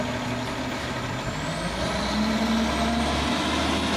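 Garbage truck's engine running as the truck pulls away, growing a little louder, with a faint high whine that slides up in pitch partway through.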